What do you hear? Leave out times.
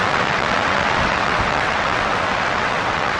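Breeze blowing steadily through foliage, an even rustling hiss.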